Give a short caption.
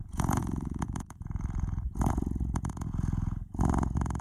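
Domestic cat purring steadily, a deep purr that swells and fades in a regular rhythm with each breath in and out.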